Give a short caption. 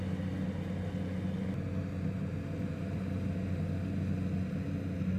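Kubota DC-70Plus rice combine harvester running steadily as it cuts and threshes rice: an even, deep engine hum with the machine's clatter above it.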